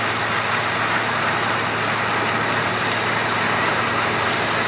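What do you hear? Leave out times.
Claas combine harvester working in the field: its engine gives a steady low hum under a constant loud wash of machinery noise as it cuts and threshes the standing crop.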